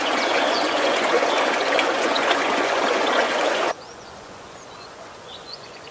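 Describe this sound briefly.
Steady rushing of running water, like a stream, with faint high chirps over it.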